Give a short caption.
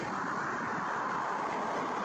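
Bell Boeing V-22 Osprey tiltrotor running loud and steady with its two turboshaft engines and rotors.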